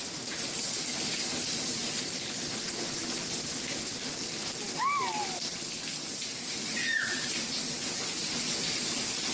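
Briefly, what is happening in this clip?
Steady rain falling on wet concrete, an even hiss of drops.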